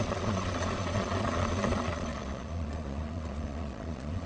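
Open pot of soaked field beans (mochai) boiling on the stove: a steady low rumble with a faint hiss that fades after about two seconds.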